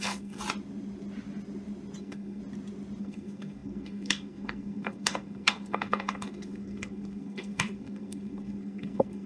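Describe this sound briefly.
A small paper packet of starter culture being handled and torn open.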